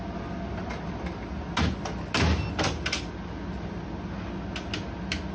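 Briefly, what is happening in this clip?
Metal cabinet door of an IGT slot machine being shut and latched: a few sharp knocks and clunks.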